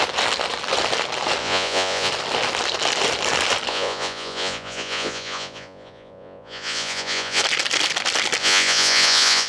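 Plastic candy wrappers crinkling close to the microphone: a long stretch of crackling, a brief lull about six seconds in, then more crinkling.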